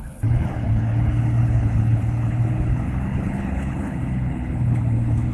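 Engine of an off-road 4x4 running steadily under load on a slope. It comes in abruptly about half a second in, and the revs sag briefly around the middle before holding again.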